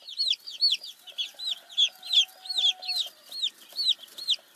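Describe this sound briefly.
Baby silkie chicks peeping: a dense, continuous run of rapid, high-pitched peeps from several chicks at once.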